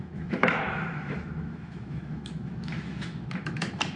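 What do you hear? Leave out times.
Small hand ratchet clicking in quick runs as a bolt at a motorcycle's handlebar lever mount is screwed back in.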